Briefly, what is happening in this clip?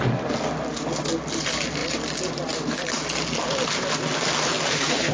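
Foil card-pack wrappers and plastic card sleeves crinkling as trading cards are handled, in two stretches.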